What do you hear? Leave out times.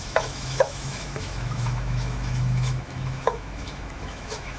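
Wooden spoon scraping and stirring dry flour in a textured stainless steel frying pan in quick, scratchy strokes.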